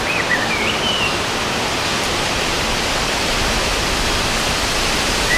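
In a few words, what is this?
outdoor ambience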